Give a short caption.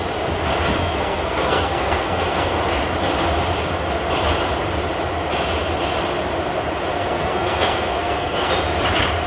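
R68 subway car running at speed through a tunnel, heard from inside the car: a steady low rumble with wheels clicking over rail joints and scattered sharper knocks.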